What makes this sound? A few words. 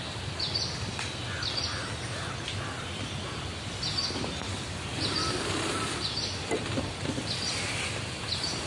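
bird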